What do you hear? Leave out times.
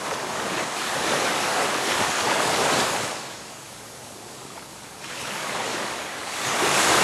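Small waves breaking and washing up the beach in two surges.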